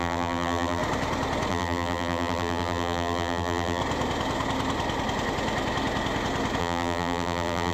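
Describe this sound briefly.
John Deere Model B tractor's two-cylinder engine running with a low, even pulsing beat.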